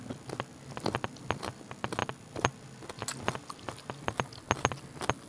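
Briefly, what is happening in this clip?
Close-miked eating sounds: a person biting and chewing mouthfuls of rice and spicy chicken curry eaten by hand, with many short mouth clicks throughout.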